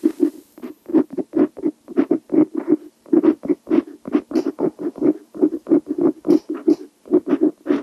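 Parker Jotter fountain pen nib scratching on paper in quick, short, separate strokes as Korean characters are handwritten, starting about half a second in.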